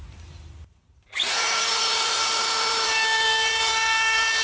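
DeWalt compact trim router with a half-inch roundover bit, running and cutting along the edge of a plywood cutout. It starts suddenly about one and a half seconds in, a steady high whine over the rasp of the cut.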